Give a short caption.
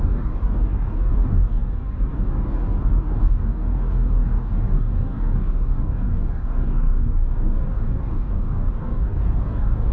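Steady low rumble of a car driving, heard from inside the cabin: tyre and engine noise.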